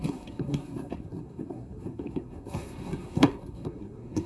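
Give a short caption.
Plastic parts of a Transformers Legacy Evolution Crashbar action figure being handled and posed.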